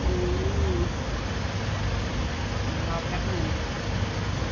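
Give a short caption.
A vehicle engine idling steadily, a low continuous hum beneath short spoken phrases.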